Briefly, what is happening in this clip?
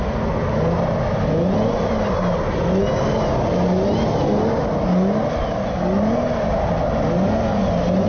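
Car engine revving up and down over and over as the car spins donuts on wet pavement, with the hiss of spinning tyres on the wet surface.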